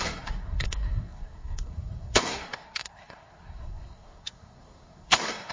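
Three shots from a Standard Manufacturing S333 Thunderstruck .22 Magnum double-barrel revolver, about two and a half to three seconds apart. Each trigger pull fires both barrels at once, so each crack is a pair of .22 Magnum rounds going off together.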